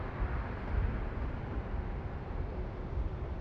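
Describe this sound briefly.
Airliner engine noise fading as the aircraft moves away.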